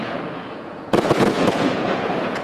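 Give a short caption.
High Kick consumer fireworks cake (multi-shot battery) firing a rapid string of shots and bursts.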